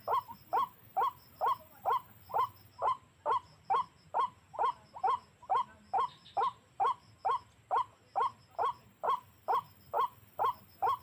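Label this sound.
bird call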